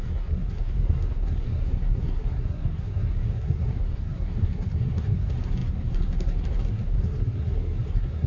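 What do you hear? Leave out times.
Excavator's diesel engine running steadily, heard from inside the operator's cab while the machine travels on its tracks.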